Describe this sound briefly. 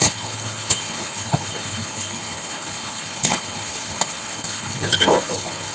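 Chopped ginger frying in oil in a nonstick pan, a steady sizzle.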